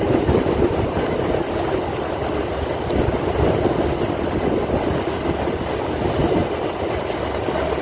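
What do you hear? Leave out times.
Passenger ferry under way, heard from inside its cabin.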